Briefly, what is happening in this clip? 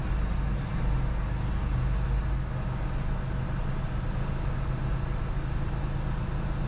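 Steady low drone of a truck's engine and road noise while driving.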